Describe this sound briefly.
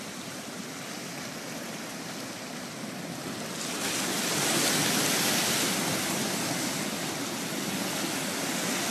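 Ocean waves breaking against a rock jetty and washing over the boulders in a steady rush of surf.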